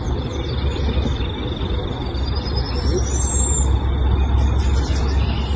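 Wind buffeting the microphone outdoors, a heavy low rumble over a rustling hiss. A thin, steady high tone runs through it, and a high whistle rises and levels off about two to four seconds in.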